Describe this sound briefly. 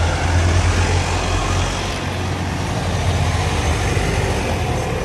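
A road vehicle's engine running steadily, a continuous low rumble with street noise over it.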